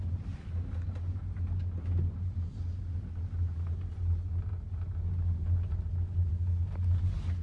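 Steady low rumble during an open chairlift ride: wind and lift noise on the phone's microphone, with a few faint ticks.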